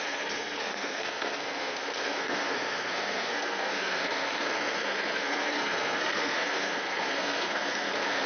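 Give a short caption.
Hailstorm with rain: a dense, steady clatter of hailstones and drops striking wet ground and water.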